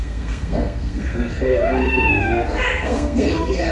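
Persian cat giving a long, drawn-out meow that rises and then falls in pitch, starting about one and a half seconds in, followed by a shorter call near the end.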